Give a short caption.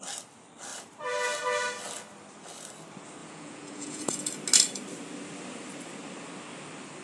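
A stick scraped in short rasping strokes over leaves pressed on a wooden plank, stripping off the green pulp.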